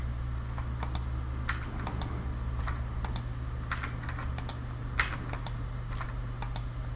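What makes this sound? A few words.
computer keyboard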